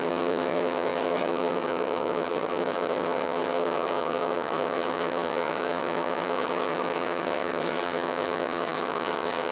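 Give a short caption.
O gauge model goods trains running past on the layout's track: a steady rolling rumble of wagon wheels on rail, with faint high ticks over it.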